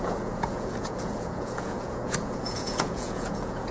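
Tarot cards being handled: a few faint clicks and light taps as one card is put away and the next is picked up, over a steady low room hum.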